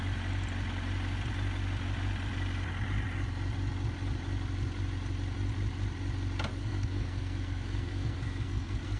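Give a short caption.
Suzuki GSX-R1000 K1's inline four-cylinder engine idling steadily.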